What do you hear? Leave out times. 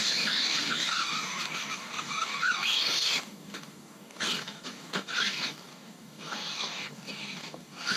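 Electric motor and gears of a scale RC rock crawler whining, rising and falling in pitch in spurts as the throttle is worked on a hill climb, with a few pauses.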